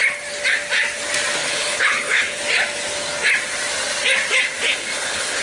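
A Pomeranian yapping, with about a dozen short, sharp yips at uneven intervals, over a steady hiss with a humming tone.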